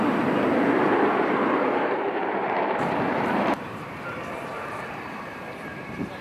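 Avro Vulcan's four Olympus turbojets: a loud, broad jet roar as the bomber climbs away. About three seconds in it drops suddenly to fainter jet noise with a faint whine.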